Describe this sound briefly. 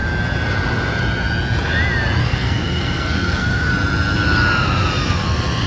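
Twin engines of a radio-controlled Cessna model whining in flight, two close tones that slowly fall in pitch as the plane comes in to land.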